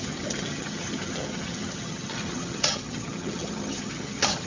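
A metal spoon stirring and scraping shrimp mac and cheese in a hot pan, over a steady sizzling hiss, with two sharp clinks of the spoon against the pan about three and four and a half seconds in.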